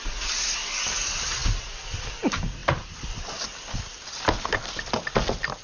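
Insecticide fogging spray hissing out of an aerosol can in a long burst that stops about one and a half seconds in, followed by a run of short knocks and bumps.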